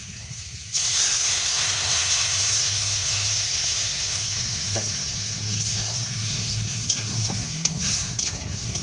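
Water poured into a hot steel kadai of frying vegetables and fish: a loud sizzling hiss starts suddenly about half a second in and slowly eases. Near the end a metal spatula scrapes and clinks against the pan as the curry is stirred.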